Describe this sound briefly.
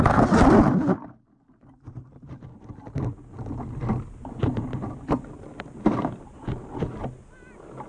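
FPV quadcopter's brushless motors whining, the pitch rising and falling with the throttle.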